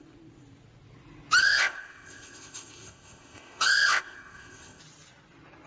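Muntjac (barking deer) lure call: two short, loud barks about two seconds apart.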